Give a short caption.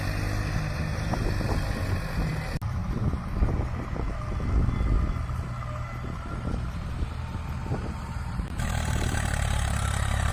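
Diesel tractor engines running under load as they drag soil-levelling scrapers.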